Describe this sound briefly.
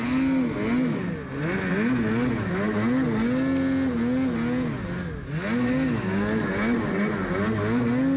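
Ski-Doo Summit 850 snowmobile's two-stroke twin engine revving up and down over and over as the rider works the throttle in deep powder.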